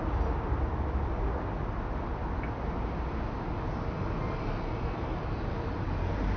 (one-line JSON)
{"title": "Berlin: Vermessungspunkt Friedelstraße / Maybachufer - Klangvermessung Kreuzkölln ::: 03.11.2010 ::: 00:03", "date": "2010-11-03 00:07:00", "latitude": "52.49", "longitude": "13.43", "altitude": "39", "timezone": "Europe/Berlin"}